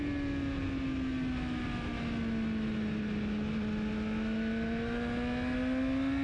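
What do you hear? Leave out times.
2017 BMW S1000RR inline-four engine through an Akrapovic exhaust, heard on board at track speed. Its pitch rises and falls.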